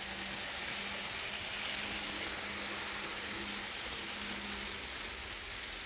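Model train with two Penn Central GP38 diesel locomotives running along the layout track: a steady rolling hiss of wheels on the rails with a low, even motor hum that comes in as the locomotives pass close by.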